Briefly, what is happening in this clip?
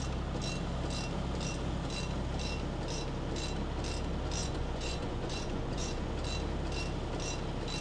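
John Deere tractor engine running steadily under load while pulling a forage wagon picking up grass for silage.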